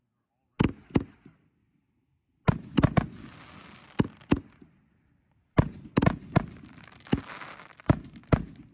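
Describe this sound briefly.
Super Wave 5-inch canister firework shells firing and bursting: an irregular string of sharp booms, several in quick succession, with a crackling hiss lingering after some of them.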